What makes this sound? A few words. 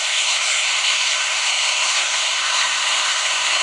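router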